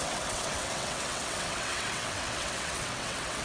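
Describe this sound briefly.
Heavy rain pouring down steadily.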